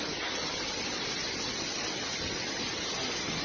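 Heavy rain and hail coming down on a street, a loud steady hiss of falling water and ice.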